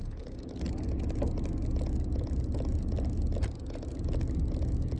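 A charter fishing boat's engine running steadily, a low rumble, with a few sharp clicks and knocks of fishing tackle handled close by.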